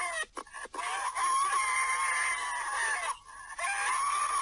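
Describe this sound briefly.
An elderly woman screaming for help over a telephone line on an emergency-call recording: long, high, strained cries broken by short pauses. She is being choked and is crying that she cannot breathe.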